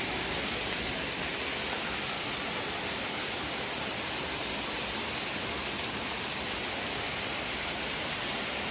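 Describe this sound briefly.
Small waterfall cascading over rocks: a steady, even rush of water.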